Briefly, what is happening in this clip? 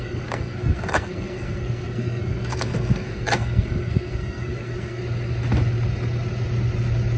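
Engine idling steadily nearby, with a few sharp clicks and knocks as a portable folding solar panel is handled and propped up on a tarp.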